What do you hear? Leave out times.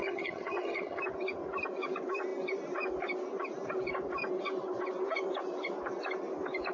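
Peregrine falcons calling at the nest box as the male comes in beside the female.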